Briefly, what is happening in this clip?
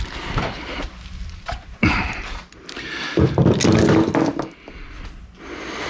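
Hand tools and small metal parts clinking and clattering as they are handled.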